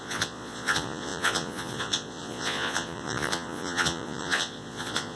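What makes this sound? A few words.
playing cards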